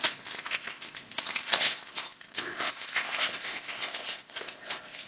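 Thin plastic wrapping crinkling as it is handled and pulled off a toy blind pack, an irregular run of crackles that dies down near the end.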